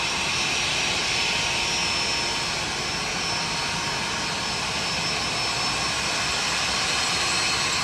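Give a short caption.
Turbofan engines of a Citilink Airbus A330neo running at low taxi power: a steady jet rush with a faint whine that neither rises nor falls.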